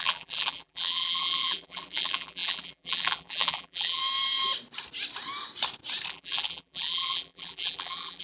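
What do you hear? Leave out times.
LEGO Mindstorms EV3 Rubik's-cube-solving robot at work: its servo motors whir in a long series of short moves, each a whine that rises and falls in pitch, with plastic clicks and clacks between moves as the arm tips and the turntable turns the cube.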